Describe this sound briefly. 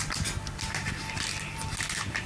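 Foil trading-card booster pack crinkling as it is opened and handled, in a string of short crackly rustles.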